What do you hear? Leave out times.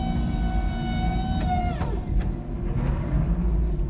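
Electric forklift truck working: a low rumble of driving and handling throughout.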